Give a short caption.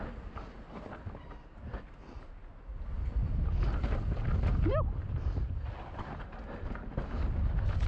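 An e-bike descending a steep dirt-and-rock trail: wind rumbles on the rider-mounted camera's microphone over the clatter and knocks of the bike and its tyres on roots and rock.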